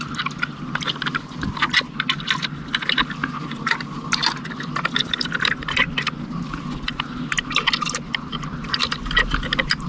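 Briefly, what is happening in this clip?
Irregular small clicks, ticks and scrapes of a screwdriver working screws into a plastic motor bracket while the parts are handled, over a faint steady hum.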